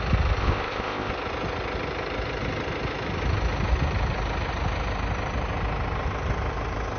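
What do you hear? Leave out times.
Farm tractor's diesel engine running as it works the ice surface of an outdoor rink.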